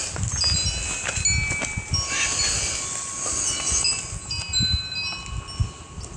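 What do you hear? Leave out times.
Wind chimes ringing, many clear metallic notes at different pitches overlapping and fading, with irregular low rumbling underneath.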